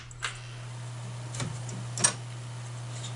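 A few sharp metallic clicks and knocks as a cable is worked loose from a lead-acid battery terminal, the loudest about two-thirds of the way through, over a steady low hum.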